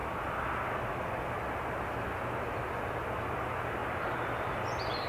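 Boeing 787-8 Dreamliner's jet engines on landing approach: a steady rush of engine noise with a low hum underneath. A brief high chirp sounds about four and a half seconds in.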